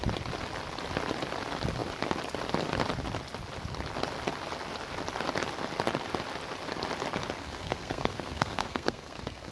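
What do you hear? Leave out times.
Heavy rain falling steadily on trees, grass and a waterlogged field, with many sharp close drop hits through the steady hiss.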